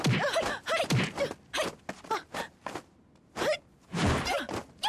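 A rapid series of short shouts, grunts and gasps from people fighting, mixed with sharp hits, with a brief lull about three seconds in.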